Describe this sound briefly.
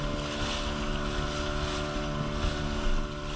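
A small boat's motor running at a steady speed, with water rushing past and slapping against the hull in irregular splashes.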